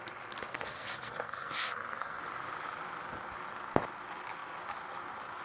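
HO-scale model passenger train running along the track: the Athearn Blue Box locomotive's electric motor whirs steadily and the wheels click over the rail joints, with one sharp click about three and a half seconds in.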